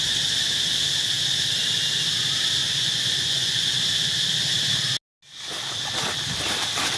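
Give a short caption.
Insects singing in a steady high chorus.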